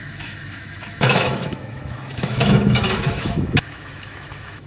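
A metal spoon spreading rolled oats and chopped nuts over baking paper: a loud rustling scrape lasting about two and a half seconds, starting about a second in and stopping abruptly, over a steady low hum.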